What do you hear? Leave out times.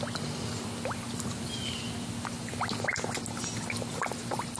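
Koi feeding at the water surface from a hand, their mouths making scattered sharp, wet smacking pops.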